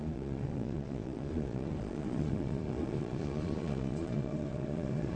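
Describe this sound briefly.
Running noise inside a Saltsjöbanan C10/C11 electric commuter train car: a steady rumble of the wheels on the track.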